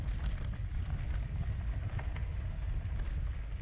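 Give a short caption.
Wind buffeting the microphone and mountain-bike tyres rolling fast over a dirt forest trail: a steady deep rumble, with scattered clicks and rattles from the bike over bumps.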